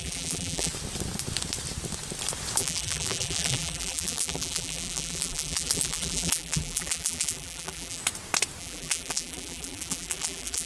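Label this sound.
campfire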